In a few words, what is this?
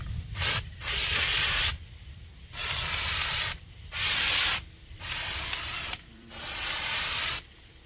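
spray can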